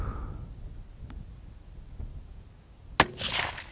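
A single .308 target rifle shot, sharp and sudden, about three seconds in, after a quiet stretch of wind on the microphone. A short rustle and a second sharp click follow just after it.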